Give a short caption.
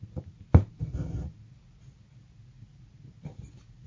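Embroidery needle and floss worked through fabric stretched taut in a hoop, close up.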